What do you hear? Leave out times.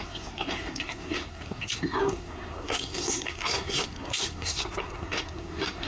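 A person chewing and biting a mouthful of shredded carrot salad: irregular crunches and mouth clicks, with a few sharper ones standing out.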